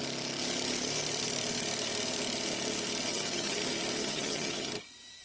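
Cordless impact driver with a T30 Torx bit running steadily for about five seconds as it loosens a golf cart's strut bolts. It stops near the end, followed by a couple of short sharp sounds.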